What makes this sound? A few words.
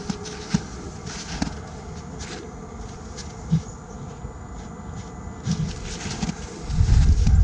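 footsteps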